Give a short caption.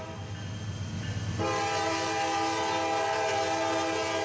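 A Norfolk Southern freight locomotive's air horn blows the grade-crossing signal as the train approaches: long, long, short, long, with the last blast the longest.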